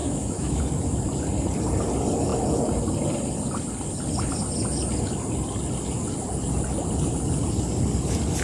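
Steady low rumbling noise under a constant high insect chorus, with a few faint clicks near the end.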